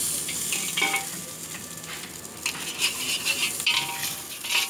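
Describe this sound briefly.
Fried rice sizzling in a large wok over a charcoal fire.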